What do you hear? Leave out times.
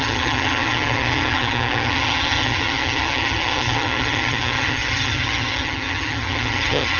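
John Deere tractor's diesel engine running steadily under load while pulling a disc harrow through soil.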